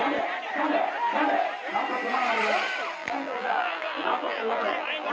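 A large crowd of people shouting and talking all at once, many voices overlapping, with a few faint sharp clicks.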